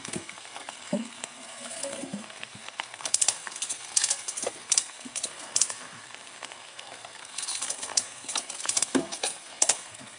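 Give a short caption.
Steady hiss of light drizzle.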